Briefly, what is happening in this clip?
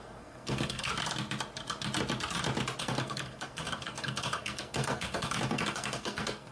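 Steady touch-typing on a Das Keyboard Professional S Silent mechanical keyboard with Cherry MX Brown switches, at a relaxed pace of about 60 words a minute: a dense run of key clacks with a few brief pauses.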